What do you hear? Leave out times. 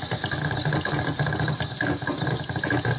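Chinese dwarf hamster running in a plastic exercise wheel: the wheel spins with a fast, steady rattle and a constant high whir, starting suddenly.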